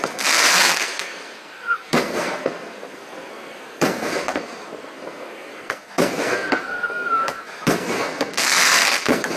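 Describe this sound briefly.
A 16-shot firework cake with 25 mm tubes firing: a string of sharp, unevenly spaced reports from the shots and their bursts.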